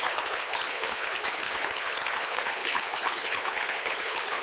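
A congregation clapping and applauding: dense, steady clapping from many hands.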